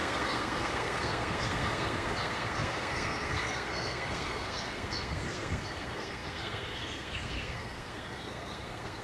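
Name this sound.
electric outboard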